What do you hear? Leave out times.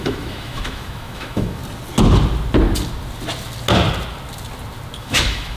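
Climbing shoes and hands hitting large plastic holds on a steep bouldering wall.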